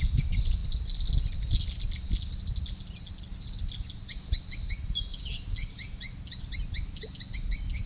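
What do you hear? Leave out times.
Swiftlet-house lure sound: a dense, high, continuous twittering chatter of swiftlet calls.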